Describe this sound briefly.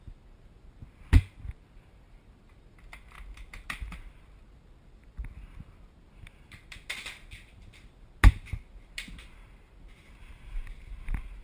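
Footsteps on a bare wooden floor, with an airsoft player's gear and rifle clicking and rattling. A few sharp knocks stand out.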